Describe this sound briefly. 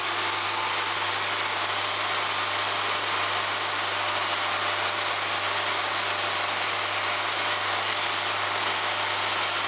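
35mm cinema projector with its film platter running.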